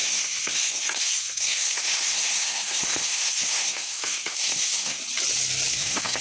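Rustling and crackling of tall grass and weeds as someone walks through them, over a steady high hiss. A low steady hum comes in about five and a half seconds in.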